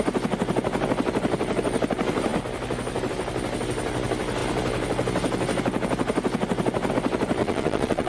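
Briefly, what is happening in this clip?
Large helicopter flying low overhead, its main rotor beating in rapid, even pulses over a steady engine hum. It is loud throughout.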